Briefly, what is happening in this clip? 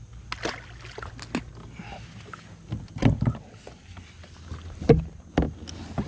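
Irregular knocks and clunks of fishing gear being handled in a fishing kayak, a fish-measuring board being put away among it.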